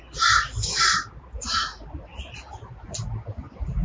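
A bird calling faintly in the surrounding bush: three short, harsh calls in the first two seconds, then only a few weaker traces.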